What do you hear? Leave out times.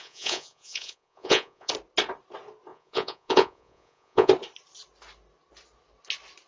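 Irregular clicks and knocks of a wall-mounted mailbox being opened and handled as paper mail is pulled out and rustles.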